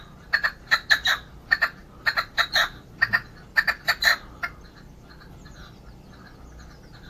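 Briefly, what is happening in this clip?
Young male red-legged partridge (a caged decoy, 'reclamo') calling.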